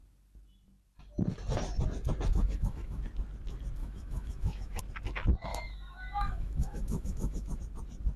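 Hands massaging damp hair and scalp close to the microphone: dense rubbing and crackling with irregular soft thumps, starting suddenly about a second in.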